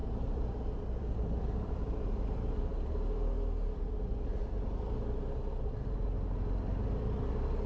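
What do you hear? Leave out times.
Wind rushing over the microphone of a moving motorcycle, over the steady engine note of a BMW R1250GS boxer twin being ridden along the road.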